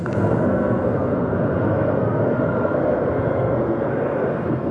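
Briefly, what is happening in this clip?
Battle sound of continuous gunfire and explosions: a loud, unbroken din of rapid crackling shots with artillery blasts mixed in.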